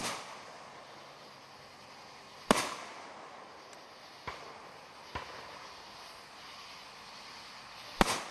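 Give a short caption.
Aerial firework shells going off at a fireworks display: six sharp booms spaced irregularly.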